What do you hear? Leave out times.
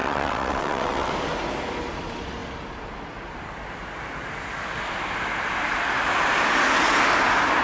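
Steady road-traffic noise mixed with the distant jet roar of a Boeing 747-400 on final approach.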